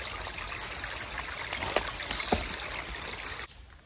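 A small woodland stream trickling, with a few footsteps crunching on wet leaves and twigs. About three-quarters of the way through, the water sound cuts off to a much quieter forest background.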